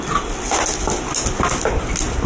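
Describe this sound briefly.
Cardboard box and bubble-wrap packaging rustling and crackling as a packed appliance is pulled out and handled.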